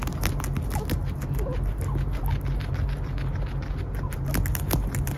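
A guinea pig chewing leafy greens up close: a fast, irregular run of small crisp crunches and clicks as it bites and munches the leaves, over a low steady hum.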